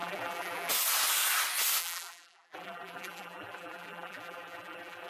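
A loud hiss of compressed air blown over the engraved brass medallion, likely to clear chips. It starts suddenly about a second in, surges twice, then dies away, leaving a faint steady background hum.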